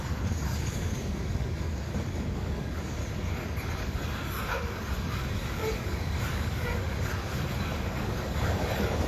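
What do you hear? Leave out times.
CN freight train's tank cars rolling past at speed.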